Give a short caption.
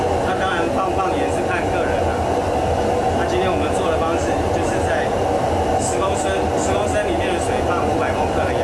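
Steady, loud rumble of a commercial kitchen stove with a large wok of water at a rolling boil on it, and a man talking over the noise.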